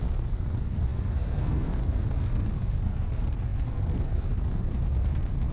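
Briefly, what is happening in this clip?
Wind rushing over an exterior-mounted camera on a Cessna 172 landing, mixed with the airplane's engine and propeller.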